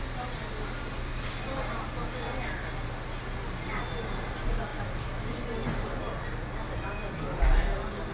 Beitou, Taipei - In the restaurant
In the restaurant, Sony PCM D50 + Soundman OKM II